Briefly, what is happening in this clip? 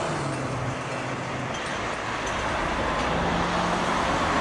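City street traffic with trams and road vehicles going by, growing louder as a vehicle passes close.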